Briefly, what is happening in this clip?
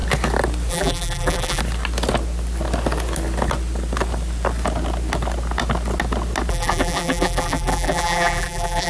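A small metal tool and fingers working at a plastic VHS cassette shell to pry it open, making irregular sharp clicks and taps of hard plastic, over a steady low hum.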